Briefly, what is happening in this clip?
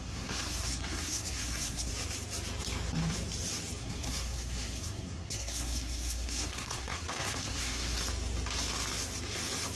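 Hands crushing a hard, super crunchy block of reformed baking soda into powder: irregular dry crunching and crumbling, with a few sharper cracks.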